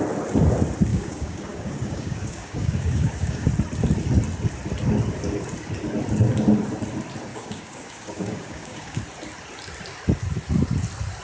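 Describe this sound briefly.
Thunder dying away after a close, loud clap.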